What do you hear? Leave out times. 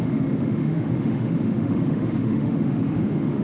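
Steady, loud rumble of jet airliner HS-TAY's engines and rolling noise, heard from inside the cabin over the wing as the aircraft moves along the ground.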